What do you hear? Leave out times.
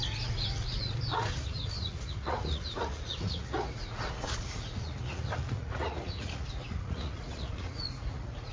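Domestic chicks peeping, a hen with her brood.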